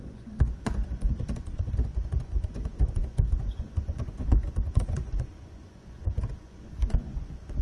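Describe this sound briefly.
Typing on a computer keyboard: a run of irregular key clicks with dull thuds under them, broken by a couple of short pauses.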